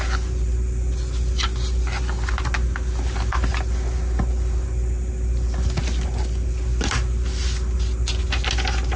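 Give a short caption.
Lego pieces being handled and pressed together: scattered small plastic clicks and taps, a few sharper than the rest, over a steady low hum.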